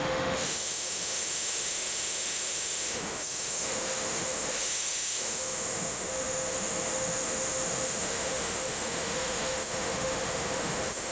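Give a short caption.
Tanaka 6 kW laser cutting machine cutting 3/4-inch mild steel: a loud, steady hiss with a steady hum underneath.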